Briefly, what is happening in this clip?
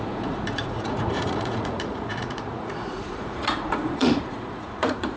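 Scattered plastic clicks and knocks as PEX water pipe is handled and pressed into plastic stub-out brackets on a wooden block.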